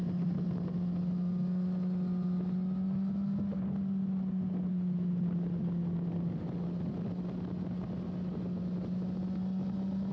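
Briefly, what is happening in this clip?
2007 Suzuki GSX-R 1000's inline-four engine heard from on board, with wind rushing over the microphone.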